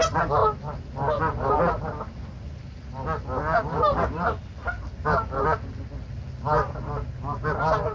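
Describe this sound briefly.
A flock of Canada geese honking, many short calls coming in quick clusters with brief lulls between them.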